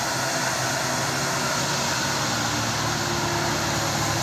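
Diesel engine of a tour bus labouring up a steep hill, a steady low drone that grows gradually louder as the bus approaches.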